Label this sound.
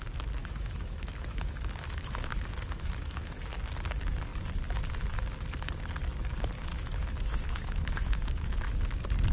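rain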